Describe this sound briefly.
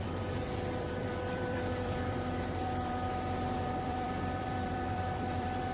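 Vertical hydraulic baler's electric motor and hydraulic pump running, driving the press plate down onto a load of used clothing: a steady hum and hiss.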